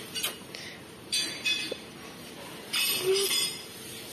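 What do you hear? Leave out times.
A steel spoon clinking against a drinking glass several times, sharp metallic clinks with a short ring after each, as juice is scooped out to be tasted.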